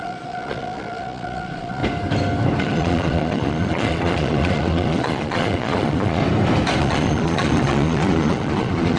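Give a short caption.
Orange Iyotetsu electric train passing close by, its wheels clattering in quick clicks over the diamond crossing and rail joints.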